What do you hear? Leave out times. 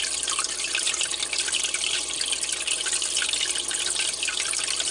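Aquarium water trickling and bubbling: a steady, even fizz of tiny drips and splashes.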